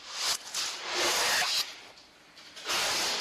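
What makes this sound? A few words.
adhesive tape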